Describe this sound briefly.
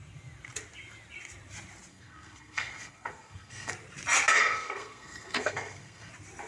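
Hammer striking steel tube.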